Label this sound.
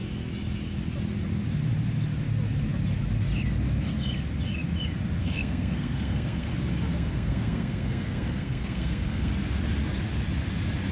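vehicle engine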